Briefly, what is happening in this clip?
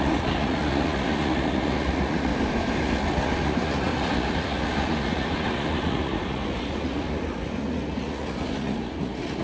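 Passenger train running along the track: a steady rumble and rattle of wheels on rail, with faint clacks as the wheels pass over rail joints.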